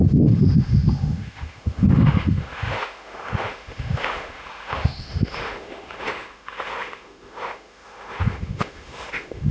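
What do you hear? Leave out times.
Footsteps of someone walking across paved ground, uneven and irregular.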